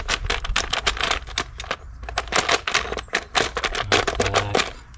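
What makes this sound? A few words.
chainsaw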